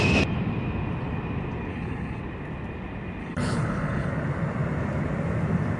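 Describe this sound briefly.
A-10 Thunderbolt II's twin turbofan engines: a high whine and rush growing steadily louder as the jet comes close, the whine dropping in pitch as it passes.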